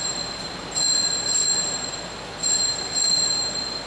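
Altar bell rung at the elevation of the consecrated host: a high, bright ringing in three short bursts, each a double shake, coming about a second and a half apart.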